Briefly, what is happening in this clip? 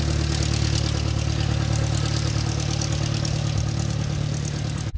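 Cessna 172 light aircraft's piston engine and propeller running at low taxi power, a steady engine note.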